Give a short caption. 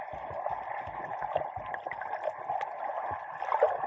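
Muffled underwater water noise picked up by a camera sealed in a waterproof dive case: continuous sloshing and gurgling with many small clicks, swelling a little now and then.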